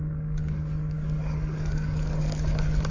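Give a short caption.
Boat motor humming steadily.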